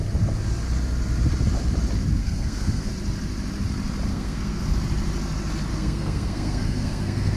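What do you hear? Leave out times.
A truck's engine running steadily.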